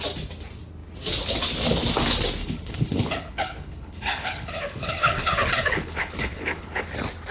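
A small dog, the Cairn terrier, whining in short, wavering high cries from about halfway through, after a couple of seconds of rustling.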